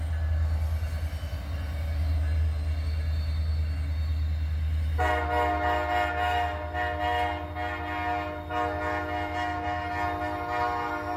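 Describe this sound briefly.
Freight train rumbling past.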